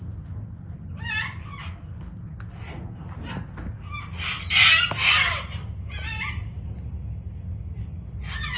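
Sulphur-crested cockatoos giving a few short, harsh screeches, the loudest a double screech about four and a half seconds in, over a low steady rumble.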